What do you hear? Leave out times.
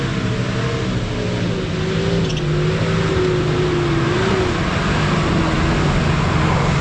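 Nissan Patrol GU wagon's engine running steadily under load as it climbs a steep dirt hill, growing louder as the vehicle approaches.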